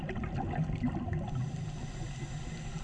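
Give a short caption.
Underwater sound from a scuba diver's breathing.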